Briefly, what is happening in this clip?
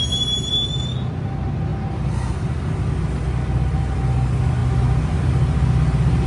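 Metra bilevel passenger cars rolling past close by.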